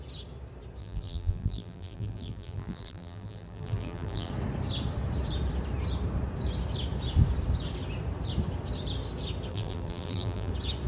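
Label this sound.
bird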